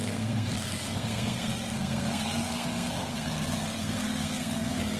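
Engines of full-size demolition derby pickup trucks running steadily.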